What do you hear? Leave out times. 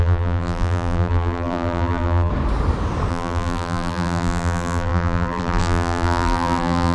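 Steady city traffic rumble with a spray paint can hissing over it in bursts, stopping and starting several times as a throwup is painted.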